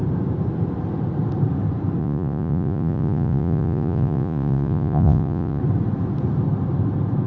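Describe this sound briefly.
Steady road and engine noise inside the cabin of a moving Haval Jolion, with a few short low thumps spread through it.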